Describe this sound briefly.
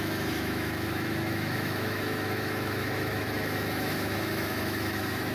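Wool-carding machine running with a steady mechanical hum while wool is fed by hand into its rollers.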